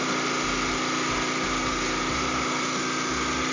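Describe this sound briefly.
Pressure washer kicks in and runs steadily, its water jet hissing as it blasts caked cement out of a steel mortar mixer drum.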